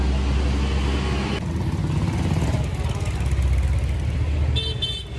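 Street traffic noise: a steady low rumble of road vehicles, with two short high chirps about four and a half seconds in.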